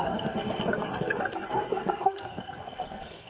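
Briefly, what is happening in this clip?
Scuba regulator breathing heard underwater.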